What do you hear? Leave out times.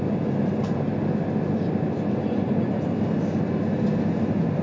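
Cabin running noise of a JR East E2 series Shinkansen travelling at high speed: a steady, even low rush of wheel, track and air noise with no changes.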